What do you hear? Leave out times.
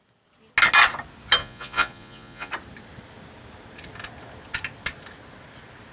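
Scattered light clicks and knocks as the stalk roll shields on a Case IH 4000 Series corn head are handled and fitted into place.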